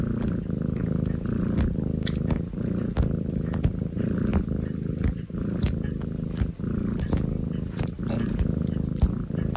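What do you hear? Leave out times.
Black-and-white kitten purring steadily while dozing, a soft low rumble.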